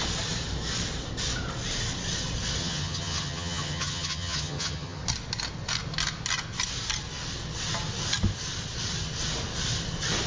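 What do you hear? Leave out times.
Long knife slicing and scraping through yellowfin tuna flesh along the backbone against a cutting board, with a couple of sharp knocks, over a steady low hum.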